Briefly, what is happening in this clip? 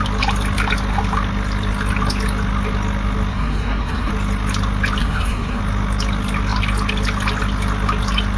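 Aquarium water trickling and bubbling steadily, a constant patter of small bubble pops and drips, over a low steady hum.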